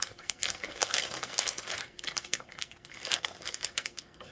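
Clear plastic sleeve around a flower bouquet crinkling as it is handled close to the microphone: an irregular run of crackles.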